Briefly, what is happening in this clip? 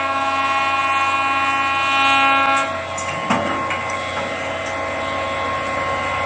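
Automatic wooden hammer-handle making machine running.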